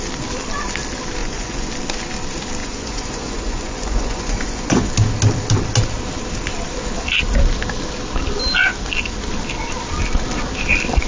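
Vegetable noodles frying with a faint, steady sizzle in a nonstick frying pan as the boiled noodles are tipped in and turned. A few sharp knocks against the pan from the wooden spatula and plastic colander come in a cluster about halfway through, with another near the end.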